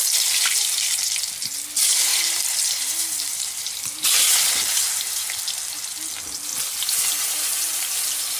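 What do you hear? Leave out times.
Slices of taro dropped into hot oil in a kadai and frying.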